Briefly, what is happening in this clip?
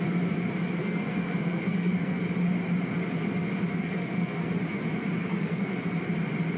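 Automatic car wash running, heard from inside a car: spinning cloth brushes and water spray working over the car with a loud, steady rumble, a low machinery hum and a hiss of spray.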